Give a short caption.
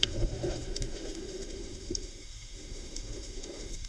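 Muffled underwater sound from a camera submerged in shallow sea water.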